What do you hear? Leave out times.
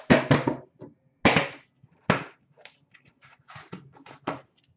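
Hands handling a cardboard trading-card box on a glass counter: a string of short, sharp scrapes and knocks as the box is worked open and its lid comes off.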